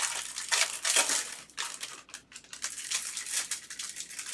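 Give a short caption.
Plastic foil wrappers of 2023 Bowman baseball card packs crinkling and rustling as the packs are handled and torn open. The sound comes in several bouts with short quiet pauses between them.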